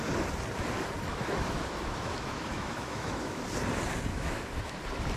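Sea waves breaking and washing over shoreline rocks, a steady rush of surf, with wind buffeting the microphone.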